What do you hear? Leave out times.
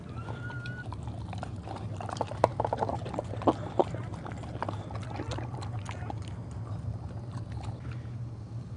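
Boxer dog whining while giving birth.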